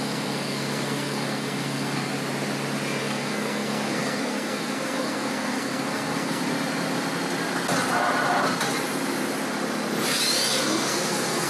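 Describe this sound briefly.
Steady hum of a powered-up Daewoo V-400 CNC vertical turning center, holding several constant low tones.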